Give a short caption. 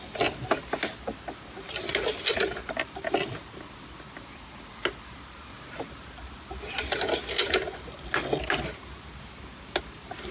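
Singer Heavy Duty 4432 sewing machine with a walking foot stitching through leather slowly by hand-turned handwheel: faint, irregular clicks and ticks of the needle and feed mechanism in small clusters, with no motor hum.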